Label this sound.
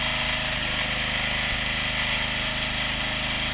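log splitter engine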